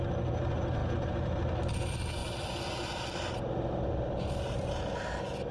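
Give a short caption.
Benchtop bandsaw running and cutting aluminium sheet parts: a steady motor and blade hum with a harsher rasping hiss in stretches as the metal is fed through the blade.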